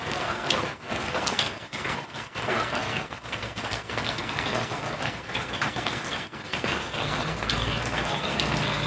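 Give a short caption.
Steady rain falling, an even hiss of drops, with a few short bird calls.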